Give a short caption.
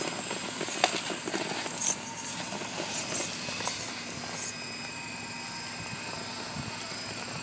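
Axial XR10 rock crawlers' small electric motors whining quietly as they creep over rocks, with occasional knocks as tyres and chassis bump against the stones.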